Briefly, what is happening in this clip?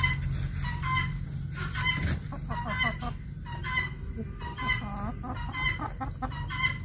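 Chickens clucking.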